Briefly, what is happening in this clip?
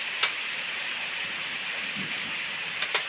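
Steady hiss of falling rain.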